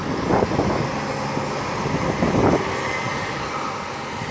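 Diesel engine of a low-floor city bus running as the bus passes close by and pulls away, a steady drone that eases off toward the end, with gusts of wind on the microphone.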